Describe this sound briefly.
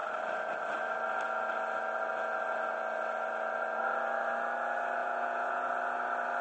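Boat engine running steadily at speed, with a whine made of several steady tones.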